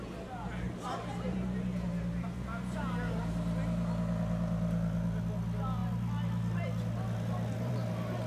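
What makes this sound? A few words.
car engine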